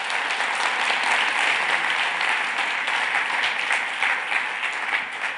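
A large audience clapping together in sustained applause.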